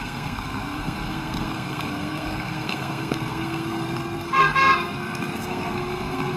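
A vehicle horn toots twice in quick succession about four and a half seconds in, over steady outdoor road noise.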